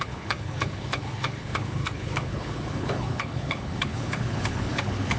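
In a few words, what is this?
cleaver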